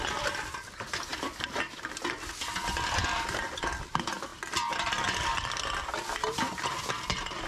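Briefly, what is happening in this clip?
Thin plastic bag crinkling while empty aluminium drink cans clink and rattle against each other as gloved hands rummage through a heap of cans and bottles.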